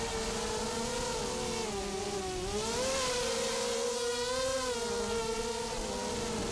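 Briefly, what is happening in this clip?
A miniquad's brushless motors and propellers whine, the pitch sliding up and down as the throttle changes, with the wind rushing over the quad's onboard camera microphone.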